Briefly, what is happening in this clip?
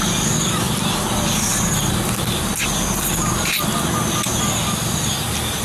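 Close-up eating sounds: a person sucking and chewing on salty crab.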